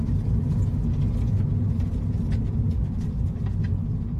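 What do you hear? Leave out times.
Car being driven, heard from inside the cabin.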